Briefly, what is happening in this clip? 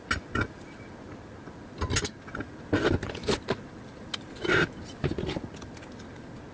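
Steel angle, a steel plate and small metal tools being picked up, slid and set down on a cutting mat.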